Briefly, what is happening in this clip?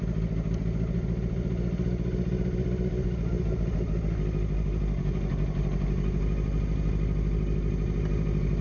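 Yamaha sport bike's engine at low speed.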